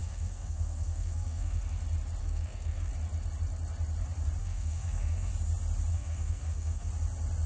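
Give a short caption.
Diesel locomotives approaching at the head of a freight train: four EMD SD40-2s with their two-stroke V16 engines, heard as a low, steady engine rumble that grows slowly louder, under a steady high hiss.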